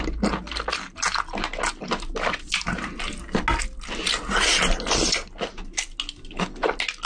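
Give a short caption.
Close-miked chewing of mouthfuls of spicy seafood.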